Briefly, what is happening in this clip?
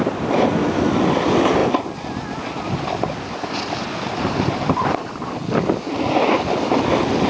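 Wind buffeting the microphone over the hiss and scrape of snowboards sliding over the snow while riding downhill.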